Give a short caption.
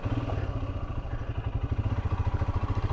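Royal Enfield Himalayan's single-cylinder engine running as the motorcycle is ridden, its note rising and easing a few times.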